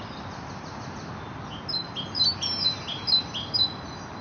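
A songbird singing a quick run of about a dozen high chirping notes, starting a little under two seconds in and lasting about two seconds, over a steady background hiss.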